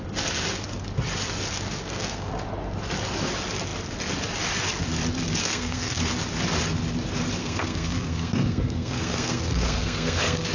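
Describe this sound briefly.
Thin plastic wrapping bag crinkling and rustling in irregular surges as it is pulled off a small computer case and bunched up.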